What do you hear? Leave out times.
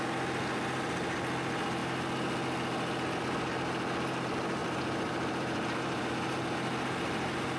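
Unimog engine running at a steady speed as the truck drives across a mown meadow, heard from the cab: a constant, loud engine note with no change in pitch.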